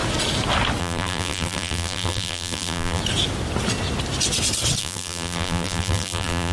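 A knife scraping and sawing through a large shark's tough skin in short, repeated strokes, with two sharper clicks near the end.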